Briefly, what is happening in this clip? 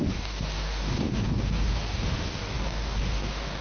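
Wind buffeting the camera microphone in gusts.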